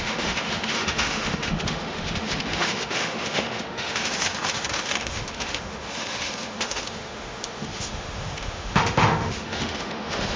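Aluminium foil crinkling and crackling as it is folded and crimped by hand into sealed packets around salmon fillets.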